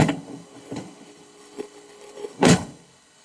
Opening-Closing Truck 2
auto, automobile, car, diesel, door, drive, driving, engine, ford, gas, gear, motor, open, race, race-car, racing, revving, start, truck, vehicle, vroom